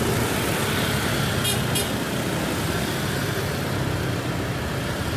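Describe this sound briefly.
Motorbike riding through city traffic: steady engine and road noise, mixed with the engines of the vehicles around it.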